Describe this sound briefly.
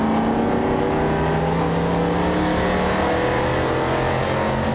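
Short-track stock race truck's engine heard from inside the cockpit, its pitch climbing as it accelerates and falling as it lifts, over and over, lap after lap.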